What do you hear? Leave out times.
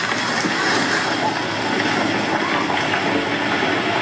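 Steady, loud rumbling roar of rockfall and shaking rock on a mountain ridge during an earthquake.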